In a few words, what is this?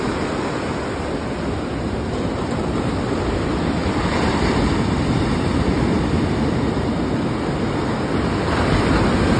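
ocean waves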